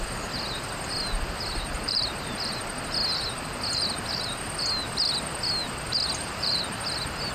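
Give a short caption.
Insects chirping in quick, regular series of short high chirps over the steady rush of a flowing river.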